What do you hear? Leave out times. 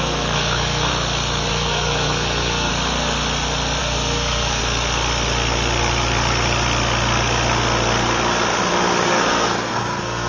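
Diesel engine and pusher propeller of a homemade propeller-driven boat running steadily at speed.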